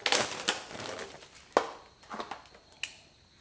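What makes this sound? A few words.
plastic wrapping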